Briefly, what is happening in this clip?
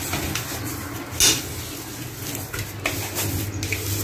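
Hands kneading a damp dough of grated raw potato and flour on a steel plate: faint squishing and rubbing.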